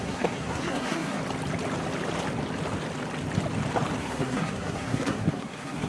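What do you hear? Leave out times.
Wind rushing across the microphone, with small waves lapping against the shoreline rocks.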